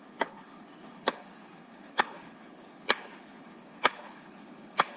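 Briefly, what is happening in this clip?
Wooden mallet striking the top of a long wooden stake to drive it into the ground.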